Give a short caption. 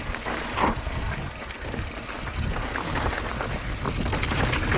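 Wind rushing over the microphone with the rattle and crunch of a mountain bike descending a dry dirt trail: tyres on loose dirt and small, frequent knocks from the bike over bumps.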